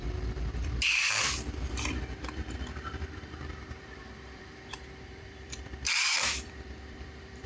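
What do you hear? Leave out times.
Cordless electric screwdriver run in three short bursts, driving screws into an RC truck's plastic chassis.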